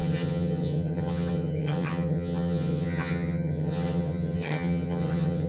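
Hand mixing and squeezing a soft mash of soaked poha and boiled potato in a glass dish, with a few sharp clicks of bangles and rings knocking the glass, the loudest about four and a half seconds in. A steady low hum runs underneath.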